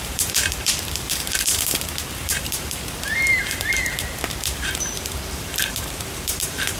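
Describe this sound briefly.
Cleaver chopping fish on a wooden chopping block.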